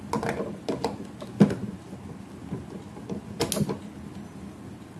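A handful of irregular clicks and knocks, spaced unevenly over the first four seconds, the loudest about one and a half seconds in.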